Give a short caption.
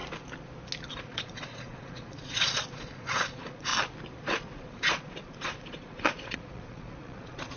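Close-miked biting and chewing of crispy fried food, a battered hot dog among it, with irregular sharp crunches.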